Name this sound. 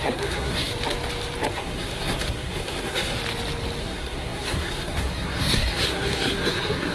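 bubble wrap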